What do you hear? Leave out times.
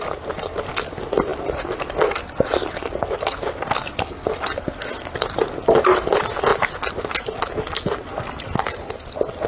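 Close-up eating sounds of a person eating a bowl of rice noodles with spicy meat: steady chewing and small wet mouth clicks.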